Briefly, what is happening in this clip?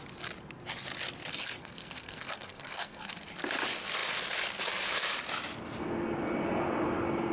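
Baking paper crinkling and rustling as it is handled and cut to fit around a baking tray, in dense irregular crackles.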